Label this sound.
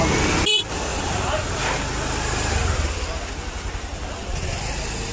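vehicle horn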